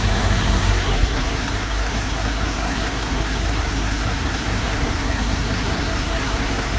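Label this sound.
car engine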